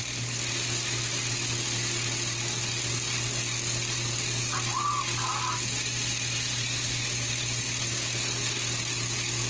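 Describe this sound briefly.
LEGO Mindstorms EV3 servo motors and plastic gears whirring as an XYZ gantry machine runs its programmed motion.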